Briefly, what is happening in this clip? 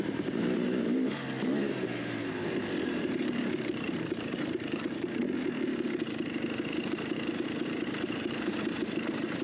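KTM 300 EXC TPI's single-cylinder two-stroke engine pulling the bike along a dirt trail, its revs rising and falling with the throttle.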